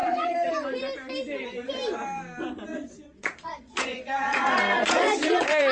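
A group of voices talking and laughing, with several sharp hand claps in the second half before the voices pick up loudly again.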